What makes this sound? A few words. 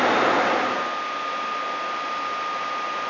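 electric train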